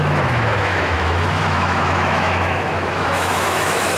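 An engine running steadily, a low hum that dips slightly in pitch about half a second in, over open-air background noise.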